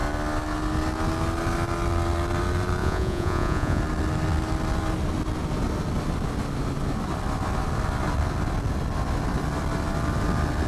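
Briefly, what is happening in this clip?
Yamaha R15 V3's 155 cc single-cylinder four-stroke engine under way at speed.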